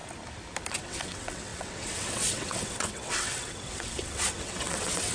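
Soft rustling of a hand stroking a dog's long coat, with scattered faint clicks and one sharp click about three seconds in.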